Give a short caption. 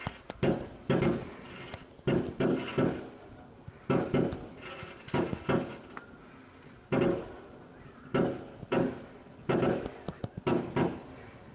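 Fireworks going off: a long series of irregular bangs from aerial shells bursting, some coming in quick clusters.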